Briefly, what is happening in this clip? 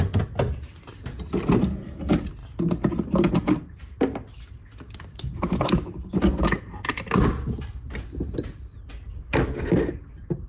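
Coffee pods and a mug being handled at a Keurig single-serve coffee maker.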